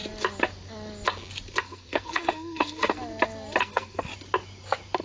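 Knife chopping okra on a wooden board in quick, irregular strokes, about three a second.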